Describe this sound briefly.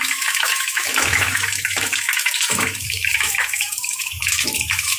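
Battered chicken pieces frying in hot oil in a pan: a steady, dense sizzle.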